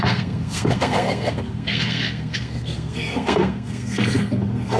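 Scooter engine idling, a low steady hum, under scattered clicks and rustling from handling.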